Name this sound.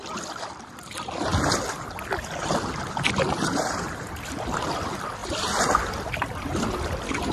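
kayak paddle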